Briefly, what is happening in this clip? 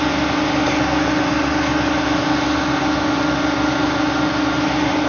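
Steady hum of running machinery.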